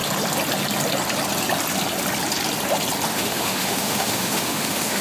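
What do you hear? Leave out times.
Steady trickle of running water into a pond, an even splashing hiss, with a couple of brief faint clicks.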